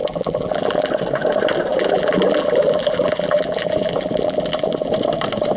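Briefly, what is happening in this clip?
Underwater ambience picked up by a submerged camera while snorkeling: a steady rushing hum of the sea with many small crackling clicks scattered throughout.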